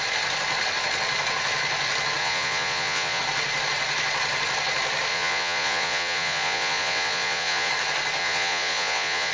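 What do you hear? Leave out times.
Grizzly mini mill running steadily, spinning a flycutter held in a 3D-printed PLA MT3 collet during a facing pass on aluminum.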